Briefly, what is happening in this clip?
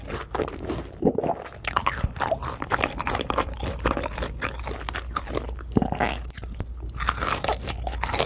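Close-miked eating sounds: a person biting into a sauce-glazed fried piece and chewing it, with dense wet clicks in bursts broken by a few short pauses.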